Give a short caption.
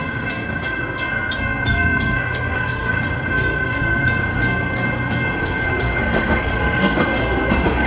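Railroad crossing signal bells ringing continuously with quick, even strikes.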